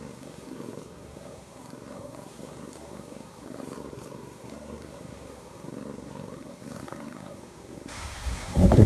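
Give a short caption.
Domestic cat purring steadily and close up as it is scratched under the chin.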